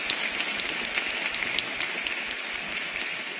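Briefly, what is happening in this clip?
Audience applauding, many hands clapping at once.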